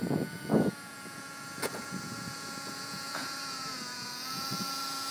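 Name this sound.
ducted fan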